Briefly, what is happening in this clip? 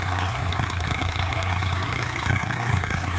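Swaraj 735 FE tractor's three-cylinder diesel engine running steadily under load as it hauls a trailer through soft riverbed sand.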